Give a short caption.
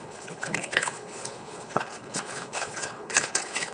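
Stiff cardstock being folded along its score lines and handled: faint, scattered rustles and ticks of paper.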